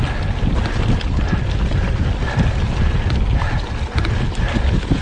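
Wind buffeting the microphone of a mountain bike ridden at speed, a heavy steady rumble, with many short knocks and rattles from the bike running over rough ground.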